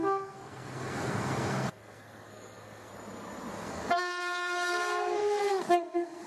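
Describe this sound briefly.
Two-tone train horns in separate clips.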